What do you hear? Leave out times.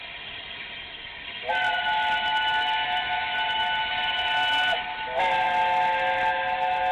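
Steam locomotive whistle of the A1 Pacific 60163 Tornado blowing three blasts with a hiss of steam.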